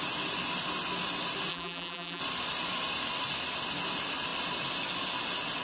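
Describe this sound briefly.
3D printer running: a steady whine of several held tones over a strong hiss.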